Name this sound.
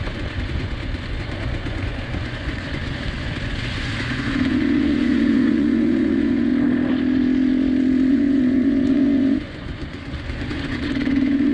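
vehicle engine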